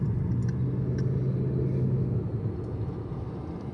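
Steady low road and engine rumble heard from inside a moving car, with a low steady drone for a couple of seconds in the middle.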